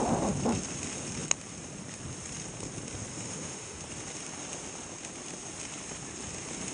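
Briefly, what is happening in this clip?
A dog sled running along a snow trail.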